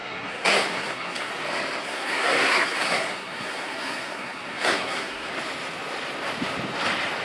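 A fire hose's water jet spraying onto a burning waste container, with a rushing hiss. It starts suddenly about half a second in, swells, and starts again twice later, over steady background noise.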